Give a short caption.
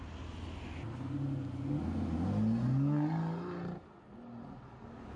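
Sports car engines pulling away and passing in street traffic.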